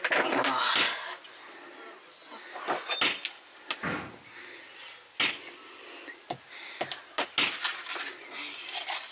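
Irregular clinks, knocks and rustling of kitchen work: pots, dishes and utensils being handled, in scattered bunches with short pauses between.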